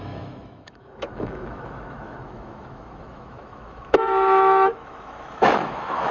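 A car horn blares for just under a second, then about a second and a half later comes the sudden bang of a car-to-car collision, followed by a noisy rush of crunching and scraping.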